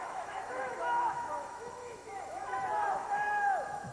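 Raised, high-pitched voices shouting from around a college wrestling mat, calling out in short phrases while the wrestlers scramble for a takedown.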